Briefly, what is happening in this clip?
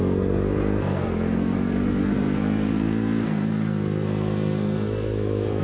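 Yamaha MT-15's single-cylinder engine through an Akrapovic full-system exhaust, heard on board while riding. It revs up and drops back again and again as the bike shifts and slows through the bends, with steady wind noise underneath.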